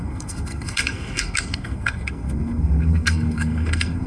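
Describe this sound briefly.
Irregular small metallic clicks and ticks as a brass threaded part is worked by hand into the cylinder hole of a steel Baldwin mortise lock case, trying to get it to catch its threads.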